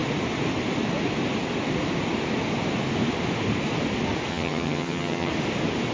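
A river in flash flood after heavy rain: fast, muddy water rushing past the bank with a loud, steady rush.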